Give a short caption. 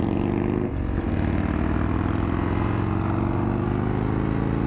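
Motorcycle engine accelerating.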